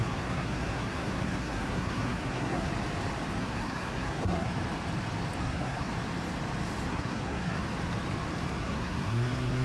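Steady motor-vehicle noise, an engine running or traffic going by, with a single sharp click about four and a half seconds in. A low pitched hum joins near the end.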